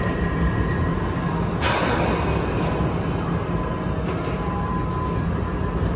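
London Underground Piccadilly line 1973 Stock train standing at the platform with a steady whine. About one and a half seconds in, a sudden loud hiss of air sets in and fades over the next couple of seconds. A brief high squeal follows about two seconds later.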